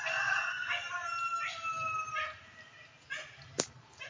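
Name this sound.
rooster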